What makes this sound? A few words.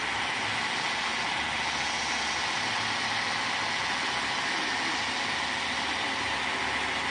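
hand blender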